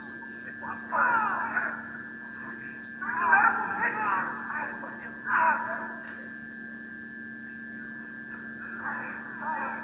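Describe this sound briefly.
Film soundtrack voices played through small laptop speakers, coming in short scattered bursts, over a steady electrical hum.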